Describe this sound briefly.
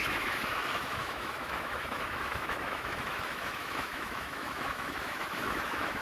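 Steady wind rushing over the microphone, an even noise with no clear engine note or voice.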